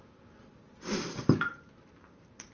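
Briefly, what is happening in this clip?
Cast aluminum-bronze hatchet head chopping into wood.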